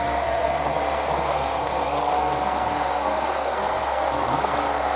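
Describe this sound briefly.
Radio-controlled model truck running, a steady motor whine whose pitch wavers slowly up and down as it drives.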